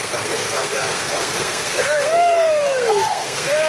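Steady rush of a waterfall pouring into a rock pool, with voices calling out over it; one long call falls in pitch about two seconds in.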